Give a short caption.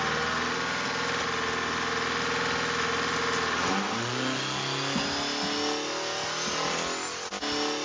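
Dodge Ram pickup's Cummins diesel engine running flat out at high, steady revs, acted out as a runaway diesel.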